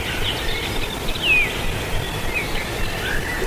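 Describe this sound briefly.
Many small birds chirping and twittering, with quick rising and falling notes scattered throughout, over steady background noise.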